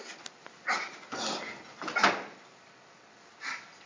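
Two actors scuffling on a stage, with short strained grunts and breaths and a sharp thump a little over two seconds in as one of them is brought down to the floor.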